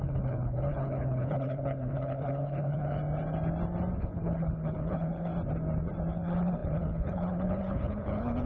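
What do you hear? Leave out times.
Turbocharged Suzuki Hayabusa inline-four engine of a Dax Rush, heard from the open cockpit, running at low revs as the car rolls along.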